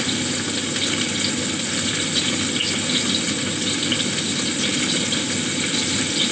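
Pointed gourd pieces frying in oil in a steel pan over high heat: a steady sizzle with a few faint pops.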